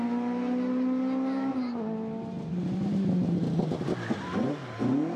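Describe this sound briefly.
Opel rally car engines, a Corsa S1600 among them, at full throttle, revving up and dropping pitch again and again as they shift through gears on a stage. Tyres squeal and a few sharp cracks are heard between the engine notes.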